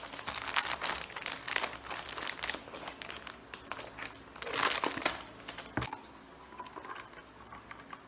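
Plastic instant-coffee packet crinkling and crackling in dense, sharp bursts as it is handled and torn open, loudest about half a second in and again around four to five seconds in, then thinning to a few quieter clicks.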